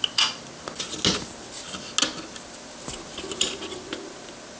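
Light clicks and taps of small 3D-printed PLA parts being handled as a throw ring is pressed onto a toy boat's cabin roof: four sharp clicks roughly a second apart, with fainter ticks between.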